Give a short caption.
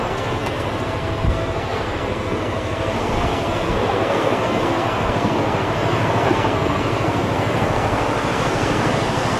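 Small waves washing onto a pebble shore, with wind rushing over the microphone.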